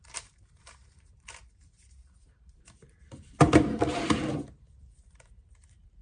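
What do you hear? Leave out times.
Plastic Rubik's cube layers being turned by hand: clusters of quick clicking turns separated by pauses.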